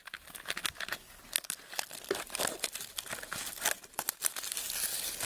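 Clear plastic shrink wrap being torn and crinkled off a sealed trading-card hobby box, a run of irregular crackles.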